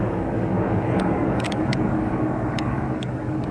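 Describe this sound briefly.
Air Force One, a four-engined Boeing 747-based VC-25A jet, passing overhead.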